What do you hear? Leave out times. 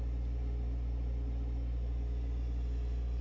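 A steady low machine hum at an even level, with a few faint ticks over it.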